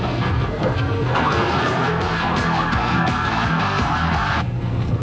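Police car siren heard from inside a moving car. A slow wail switches to a fast yelp of about four sweeps a second for around three seconds, then goes back to a rising wail, over the car's engine hum.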